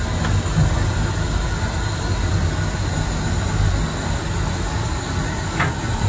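Steam locomotive running, heard from inside the cab: a steady rumble and rattle of the engine and wheels, with a brief squeal near the end.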